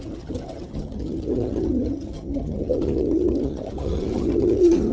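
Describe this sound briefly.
Many racing pigeons cooing together, their low coos overlapping and wavering without a break: the courtship and nest-box cooing of a breeding loft at pairing time. A wing flutter is heard now and then as a bird takes off.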